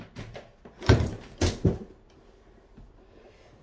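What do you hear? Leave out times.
A quick run of about five knocks and thumps.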